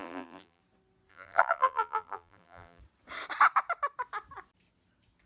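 Young women laughing in two bouts of quick, rapid-fire giggles, the first about one and a half seconds in and the second about three and a half seconds in.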